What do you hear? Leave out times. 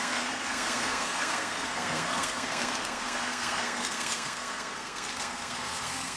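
Hydraulic heat press running.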